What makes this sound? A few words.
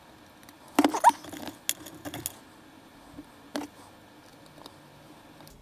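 handling noise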